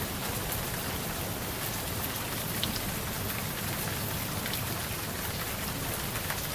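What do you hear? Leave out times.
Steady rain, an even hiss with scattered drop ticks, running as a background track.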